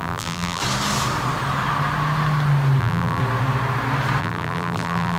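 Road traffic: a motor vehicle's engine hum that grows to its loudest about three seconds in and then eases off, with a short hiss about half a second in.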